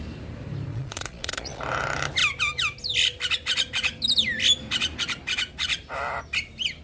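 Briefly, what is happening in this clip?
Young Javan myna singing: a long, varied run of harsh squawks, fast clicking chatter and rapid repeated whistled notes, broken by short pauses.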